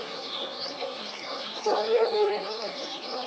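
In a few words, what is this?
goat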